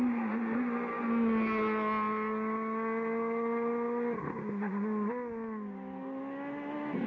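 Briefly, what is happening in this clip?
Rally car engines run hard at high revs on a stage, the note climbing and falling with repeated gear changes and lifts for corners.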